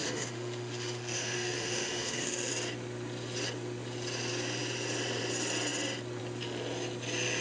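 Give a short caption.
Wood lathe motor humming steadily while a spindle gouge cuts the spinning cocobolo blank in repeated passes.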